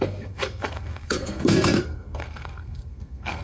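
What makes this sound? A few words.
gas burner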